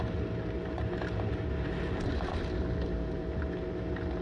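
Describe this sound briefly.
Heavy driving rain and gusty wind: a steady rushing hiss over a low rumble.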